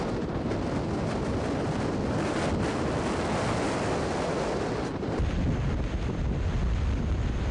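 Steady rushing noise of wind buffeting the microphone, mixed with the roar of the Tortum waterfall. About five seconds in, the hiss drops away and a deeper low rumble takes over.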